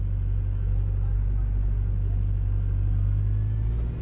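Massey Ferguson 5440 tractor's four-cylinder diesel engine running steadily, heard from inside the cab, with a brief dip near the end.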